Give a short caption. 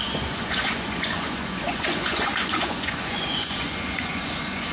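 Red-shouldered hawk splashing in shallow pond water in several short bouts as it wades and grabs at fish.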